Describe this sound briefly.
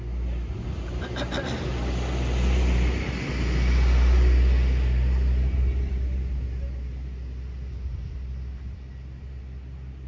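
A road vehicle passing.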